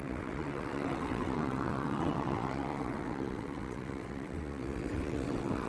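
Road traffic passing close by: a steady hum of car engines and tyres on the road that swells and eases as vehicles go past.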